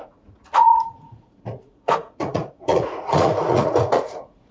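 Built-in electric oven door opened with a click and a short beep. A few seconds later a wire rack of frozen onion rings is slid onto the oven's runners with metallic clicks and a stretch of clattering.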